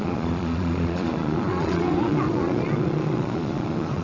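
Street traffic: motorbike and car engines passing close by, a steady hum with an engine tone swelling in the middle, mixed with the murmur of nearby voices.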